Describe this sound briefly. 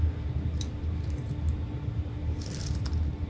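Scattered clicks and key taps of a computer mouse and keyboard during desk work, irregular and fairly quiet, over a steady low hum.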